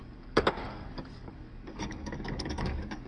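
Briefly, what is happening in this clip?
Sharp metal knocks from a Dana 30 axle shaft and U-joint being worked in a steel bench vise. There is a quick cluster of knocks.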